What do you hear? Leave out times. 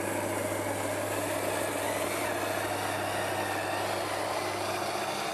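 HG P802 radio-controlled 8x8 truck running slowly under load, towing a lowboy trailer with an RC bulldozer on it. Its motor and drivetrain give a steady mechanical running sound that grows slowly louder as it comes closer.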